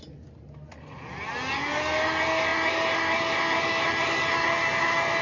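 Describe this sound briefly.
A couple of clicks.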